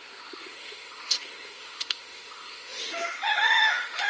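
A rooster crowing once about two and a half seconds in, a multi-part crow lasting about two seconds. Before it come a few short sharp clicks of chewing.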